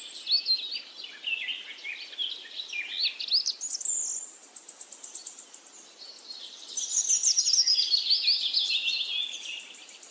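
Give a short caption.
Many birds chirping and calling together.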